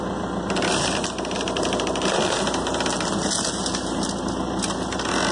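Rapid clattering and creaking as an in-ground trampoline's metal frame is hauled out of its pit by straps, over the steady running of the tractor's engine. The clatter starts about half a second in, with a louder knock near the end.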